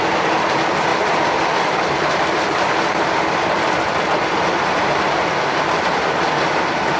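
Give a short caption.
Inside a Northern class 319 electric multiple unit running at speed: the steady rumble and hiss of the wheels on the track, with a scattering of sharp clacks as the wheels run over the rails.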